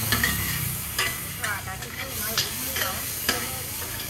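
Metal spatula and ladle scraping and clinking on a large flat iron pan over a steady frying sizzle, with a few sharp scrapes spaced about half a second to a second apart.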